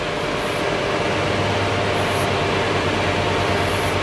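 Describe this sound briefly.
The fans of a Sanaky pet hair-drying box are blowing steadily, a low hum under an even rush of air, heard with the box's door open.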